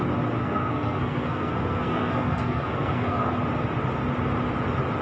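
Steady background din of a fast-food restaurant dining room: an even wash of noise with a faint steady hum underneath.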